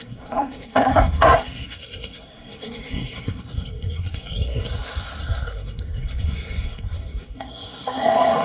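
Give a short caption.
A herd of goats bleating: many high calls overlapping one after another throughout.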